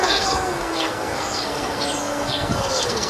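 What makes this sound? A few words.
cat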